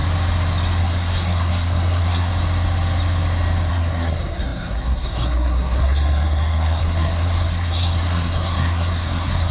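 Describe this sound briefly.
Komatsu D53A crawler bulldozer's diesel engine running steadily under load as the dozer pushes earth with its blade.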